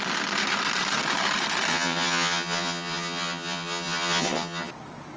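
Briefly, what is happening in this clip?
Wire shopping cart rolling over a hard store floor, its metal frame and wheels rattling steadily.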